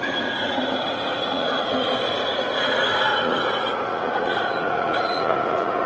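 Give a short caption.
Model HST running on a curved layout track: the rolling rattle of its small wheels on the rails, mixed with the Paxman VP185 diesel engine sound played by its DCC sound decoder through a small speaker. The sound has a few held whining tones that slowly sag in pitch, and it grows gradually louder as the power car approaches.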